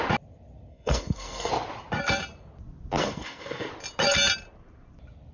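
Two shots from a Canik TP9 9x21 mm pistol, sharp cracks about a half and two and a half seconds in. Each is followed about a second later by a shorter ringing clink.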